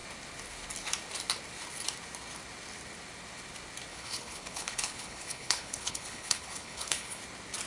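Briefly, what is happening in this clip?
Folded origami paper modules rustling and crackling in the hands as they are slotted together into a kusudama ball: soft irregular crinkles and ticks, a few sharper, over a faint steady high hum.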